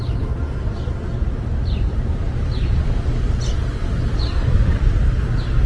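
A bird repeating a short, high, downward-sliding call about once a second, over a steady low rumble of street traffic.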